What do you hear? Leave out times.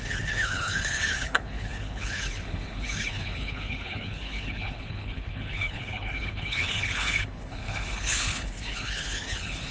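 Small electric motor and gears of a 1:18-scale RC mini crawler whining in stop-start bursts as it is driven, the pitch wavering with the throttle, over a steady low rumble.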